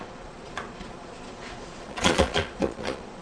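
Sheet-metal hard-drive cage of a desktop computer being set back into the case: a few light clicks, then a cluster of metal clacks and knocks about one and a half seconds in, ending in one sharp knock as it seats.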